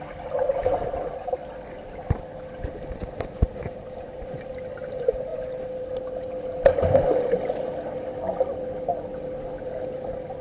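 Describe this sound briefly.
Swimming pool heard underwater: a steady hum with muffled sloshing, and a few dull knocks and splashes from children swimming and kicking nearby.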